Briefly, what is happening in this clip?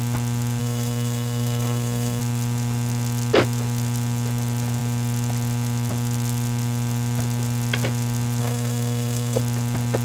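Steady electrical mains hum.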